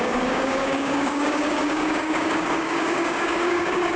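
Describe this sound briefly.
Metro train pulling out of the station.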